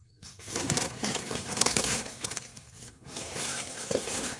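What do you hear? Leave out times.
A hand rummaging through dry bedding in a duck's laying spot.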